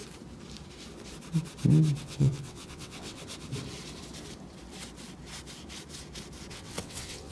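Cloth with metal polish rubbed back and forth over a chrome-plated sewing machine clutch knob, a faint, steady scrubbing. A few louder low bumps come about one and a half to two and a half seconds in.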